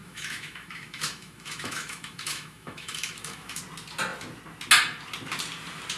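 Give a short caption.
Light clicks and rustles of hands working a paper globe lampshade onto a ceiling light fixture.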